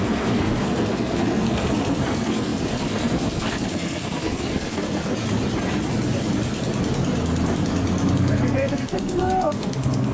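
Maryland Midland diesel locomotives, including an EMD GP38-3, running as they pass close by on the track, with their engines and wheels on the rails making a steady loud din. A steadier low engine drone comes through in the last few seconds.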